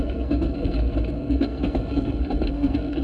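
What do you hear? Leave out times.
Railroad speeder (track motorcar) running steadily along the rails: an even engine drone with a low rumble underneath.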